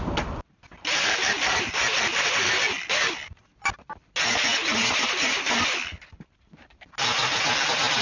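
Angle grinder with a cutting disc cutting into a steel bicycle frame to free its threaded bottom-bracket shell. It runs in three stretches of a couple of seconds each, and each one cuts off suddenly.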